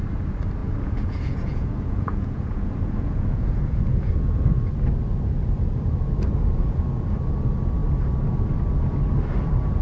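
Road and engine noise inside a moving car's cabin: a steady low rumble, with a faint, thin steady whine joining about four seconds in.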